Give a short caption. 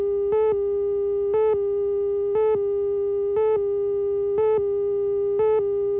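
Countdown tone on a videotape commercial slate.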